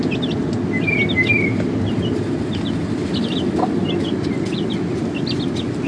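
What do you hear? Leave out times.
Chickens clucking softly.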